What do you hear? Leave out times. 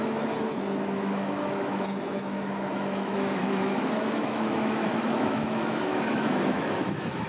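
Street traffic and city buses running and pulling away under an elevated rail line, with the rumble of a passing train.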